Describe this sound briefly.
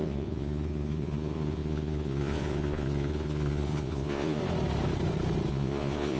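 Yamaha YFZ450R sport quad's engine running on the move, its revs rising and falling again and again, with some clatter from the machine.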